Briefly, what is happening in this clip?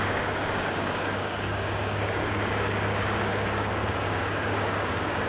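A Stingray 195LR speedboat's 4.3 MPI V6 sterndrive engine running steadily under way while towing a tube, mixed with the rush of foaming wake water.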